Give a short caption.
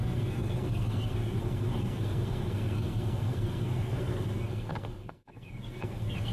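Outdoor ambience: a steady low hum with birds chirping now and then.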